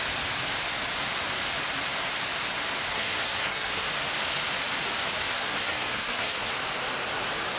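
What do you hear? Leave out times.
Heavy rain pouring steadily onto tree foliage, an even, unbroken hiss.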